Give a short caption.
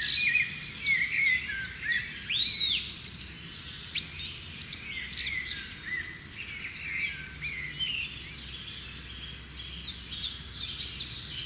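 Several songbirds singing and calling over one another, with quick chirps, whistles and trills overlapping throughout, above a steady low background rumble.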